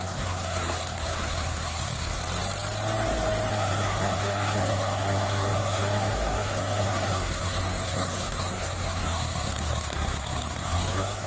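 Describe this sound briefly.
Swaraj 744 FE 4×4 tractor's three-cylinder diesel engine working under heavy load as the tractor tries to haul a loaded trailer out of deep mud. The engine pulls harder in three long spells, each time with a whine that wavers up and down.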